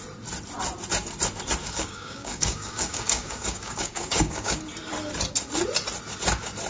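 Tomato grated on a stainless-steel box grater: rapid, repeated rasping strokes, several a second.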